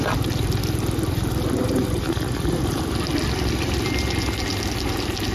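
Chicken curry simmering in a large aluminium pot over a wood fire: a steady bubbling hiss with small pops that grow more frequent about halfway through, over a low steady rumble.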